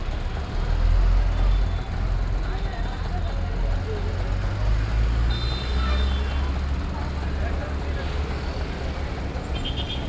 India, Karnataka, Dharwad, Old bus station, march, crowd
Hubli, Karnataka, India, 28 October 2009, ~14:00